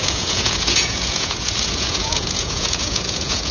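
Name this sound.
sparkler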